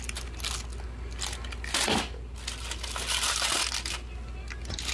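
Clear plastic shrink-wrap on packs of firework tubes crinkling as they are handled, with a sharp crackle about two seconds in and a cluster of crinkles a little later.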